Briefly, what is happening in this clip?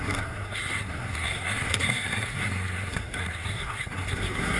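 Kawasaki Bayou 300 ATV's single-cylinder four-stroke engine running under throttle as the ATV is ridden.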